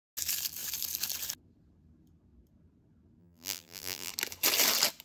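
Crinkly plastic L.O.L. Surprise blind-bag packaging being torn and crumpled, in two bursts: one about a second long, then after a quiet pause a crackly stretch of about two seconds.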